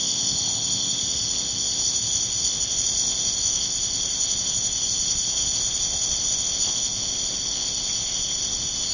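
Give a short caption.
Crickets chirping in fast, steady pulsing trills, several at once.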